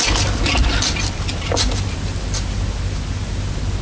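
A few faint, sharp clicks and ticks, spaced further apart and fading over the first couple of seconds, then near silence.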